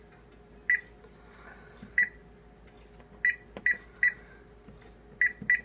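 Microwave oven keypad beeping as its buttons are pressed to set the timer: about nine short, high beeps at uneven spacing, several in quick pairs.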